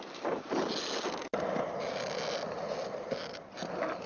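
Skateboard wheels rolling over concrete, a steady rolling noise, cut off for an instant about one and a half seconds in before it carries on.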